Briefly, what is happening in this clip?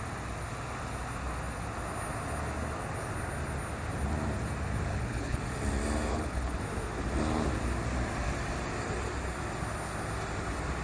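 Street traffic on wet roads.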